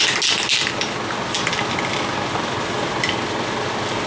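Steady rushing noise of a shop fan blowing, with a few brief rustling bursts in the first second and a couple of faint ticks later.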